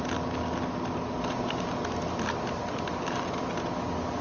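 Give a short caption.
Irregular clicks of a Rubik's cube being twisted by hand, over a steady hum.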